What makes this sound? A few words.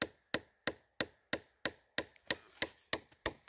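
hammer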